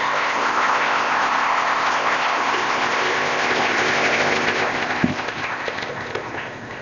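Large theatre audience applauding, steady for about five seconds and then fading away.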